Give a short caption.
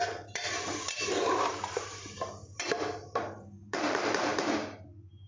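A metal slotted ladle stirring vegetables and freshly poured water in an aluminium pressure cooker: four or five strokes of sloshing water and metal scraping on the pot.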